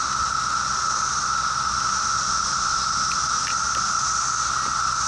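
Brood X periodical cicadas in full chorus: a loud, steady drone with a higher hiss over it.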